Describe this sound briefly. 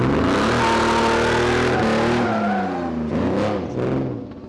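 Naturally aspirated engine of a BMW E36 3 Series drift car revving in short bursts.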